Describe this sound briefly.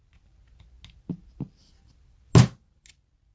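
Sharp metal-on-metal hammer taps on a tool held against a Medeco cam lock cylinder, knocking down a part that sticks up.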